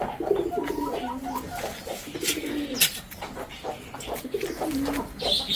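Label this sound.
pigeon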